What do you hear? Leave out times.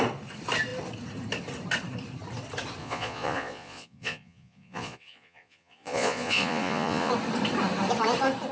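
Metal clanking and rattling from cattle shifting against steel headlock stalls, scattered knocks throughout.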